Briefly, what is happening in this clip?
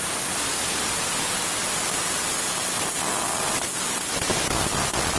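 Cut 80 plasma cutter with a built-in air compressor cutting thick steel plate by hand: a loud, steady hiss of the plasma arc and air jet.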